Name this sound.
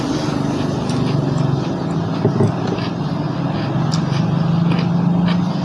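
engine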